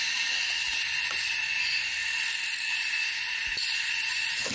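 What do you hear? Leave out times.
A wooden stake being pounded into the ground.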